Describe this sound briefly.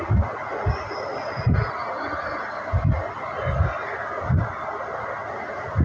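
Bitter gourd slices frying in hot oil in a kadai.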